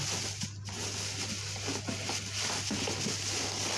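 Clear plastic bag crinkling and rustling in irregular short bursts as a wrapped wall-fan motor housing is handled, with a faint steady low hum underneath.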